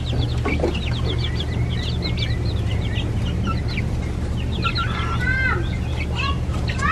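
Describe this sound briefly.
A flock of young chickens cheeping and clucking, with many short, high calls scattered throughout and a few quick rising-and-falling call series. A steady low hum runs underneath.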